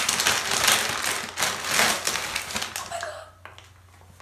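Plastic packaging crinkling and rustling as it is handled and a squishy toy in its plastic bag is pulled out of a plastic mailer. The crinkling dies down about three and a half seconds in.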